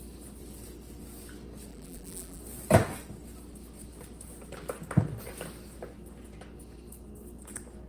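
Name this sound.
thump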